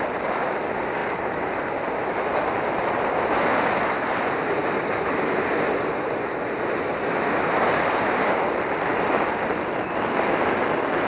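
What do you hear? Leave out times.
Wind rushing over the microphone of a camera mounted on a road bike descending at speed, a steady rushing noise that swells and eases a little.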